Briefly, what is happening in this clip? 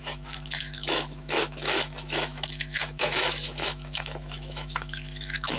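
Crisp fried snack chips being bitten and chewed close to the microphone: a run of sharp crunches in uneven clusters, over a low steady hum.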